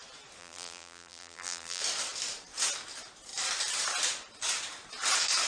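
Leaves of a leafy garland rustling as it is handled, in short irregular bursts that come closer together near the end.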